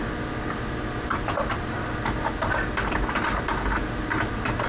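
Typing on a computer keyboard: irregular, fairly quiet keystrokes as an e-mail address is typed in, starting about a second in.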